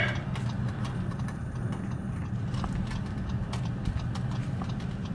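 Salt River wild horses' hooves clopping on dry desert ground in scattered footfalls, over the steady low hum of the idling car they are heard from.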